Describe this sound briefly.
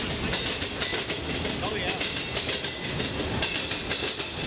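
Wheels of a BNSF intermodal train's trailer-carrying flatcars banging hard over a rail crossing diamond, a continuous loud rapid clatter of wheel impacts as the cars roll past.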